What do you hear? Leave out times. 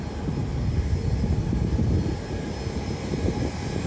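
Airbus A350-900's twin Rolls-Royce Trent XWB turbofans at takeoff power, a loud steady jet rumble as the airliner rolls and climbs away.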